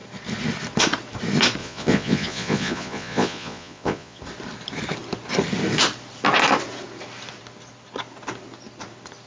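Burnishing tool rubbed along double-sided tape on card stock: a run of short scraping strokes, the longest and loudest about five and a half seconds in.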